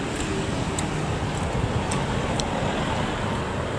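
Steady road traffic noise from passing cars and motor scooters, with no single vehicle standing out.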